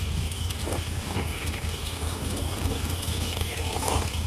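A motor running steadily, a low even hum with a fast pulse to it.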